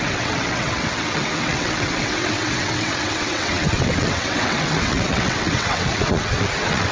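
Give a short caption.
Touchless car wash machine's high-pressure water jets hissing steadily over a car, with a low steady hum underneath.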